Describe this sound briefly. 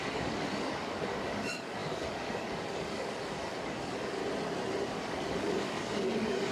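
A long rake of open box freight wagons rolling past, with steady wheel-on-rail running noise.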